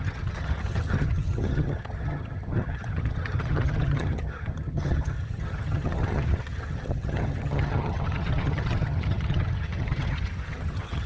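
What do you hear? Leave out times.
Wind buffeting a helmet camera's microphone at speed, over the rumble and rattle of mountain bike tyres on a stony trail, with frequent small knocks from the bike.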